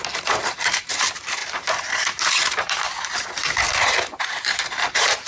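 Scissors snipping through a sheet of paper in a run of short, irregular cuts, with the paper rustling as it is turned.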